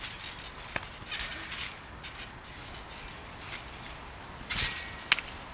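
Backyard trampoline being jumped on: quiet rustles with two sharp clicks, one about half a second in and a louder one near the end as a jumper lands in the mat.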